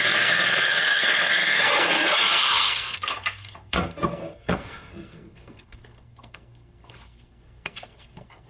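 Power drill with a hole saw cutting through the sheet-metal inner fender, running loud and steady for about three seconds and then winding down. It is followed by two sharp knocks and light clicking of parts being handled.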